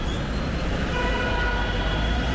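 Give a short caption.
Busy city road traffic: a steady rumble of engines and tyres, with vehicle horns honking again and again throughout.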